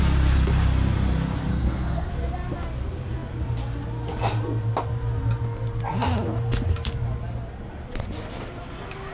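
A cricket chirping steadily in the background, a high pulsed trill at about four pulses a second, with a few light clicks and knocks from handling the TV chassis and circuit board, the sharpest about six and a half seconds in.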